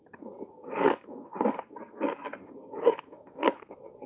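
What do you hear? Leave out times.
Dry block ice coated in matcha and milk powder being bitten and chewed.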